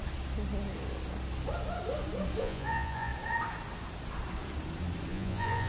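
German Shepherd dog whining: short squeaky whimpers about one and a half seconds in, then a held high whine about two and a half seconds in and another near the end, over a low steady rumble.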